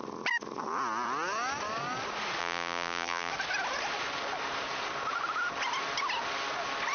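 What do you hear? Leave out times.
Motorcycle engine heard from the rider's seat.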